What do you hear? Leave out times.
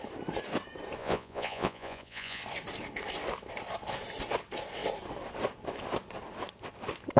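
Close-miked biting and chewing of crunchy frost: a steady run of crisp crunches.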